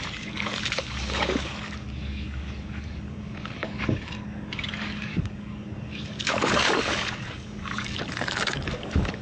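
Water sloshing and splashing beside a fishing boat in irregular bursts, loudest about two-thirds of the way through, over a faint steady hum.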